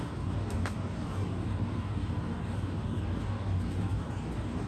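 Attic fan running as a wall exhaust fan: a steady low hum from its motor with an even rush of air.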